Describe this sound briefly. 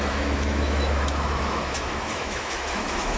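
Renault car's engine running with road and traffic noise heard from inside the cabin as it moves slowly through traffic.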